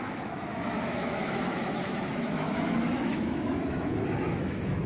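Dassault Rafale fighter jet's twin M88 turbofans passing low overhead on landing approach: a loud, steady jet roar whose pitch slowly sweeps down as it goes by.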